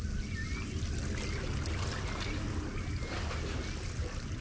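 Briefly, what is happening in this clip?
Seawater lapping and sloshing against concrete tetrapod blocks in irregular small splashes, over a steady low rumble.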